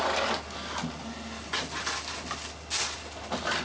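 Epson XP-6000 inkjet printer mechanism running with a rapid, even ticking that stops about half a second in, followed by a few scattered short clicks and knocks.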